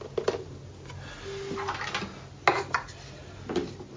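Clear plastic storage tubs being handled and set down on a table: a few light plastic knocks with rubbing and scraping between them.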